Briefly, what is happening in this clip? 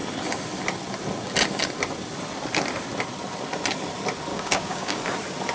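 Schoenner 107/14S toy steam engine ticking over slowly on one burner: faint, irregular light clicking from the running engine over a low hiss.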